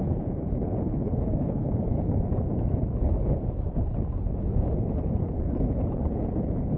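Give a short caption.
Steady, heavy wind rush buffeting the microphone of a camera mounted on a hang glider in gliding flight.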